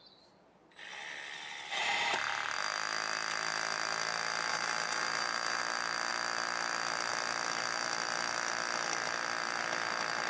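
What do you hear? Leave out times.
DeWalt cordless SDS hammer drill boring into a brick with an SDS masonry bit.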